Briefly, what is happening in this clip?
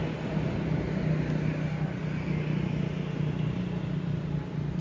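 A vehicle engine running steadily nearby, a continuous low hum.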